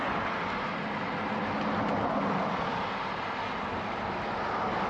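Motor vehicles passing close alongside a bicycle on a highway: a steady rush of tyre and engine noise that swells and fades as each one goes by, over wind noise on the microphone.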